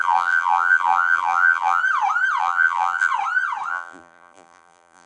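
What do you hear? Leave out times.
Police car siren on the fast yelp setting.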